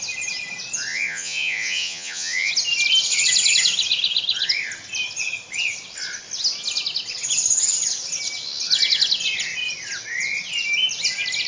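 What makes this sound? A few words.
birds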